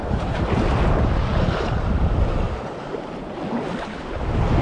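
Surf washing onto the beach with wind buffeting the microphone, a steady rushing noise that swells, eases off midway, then swells again.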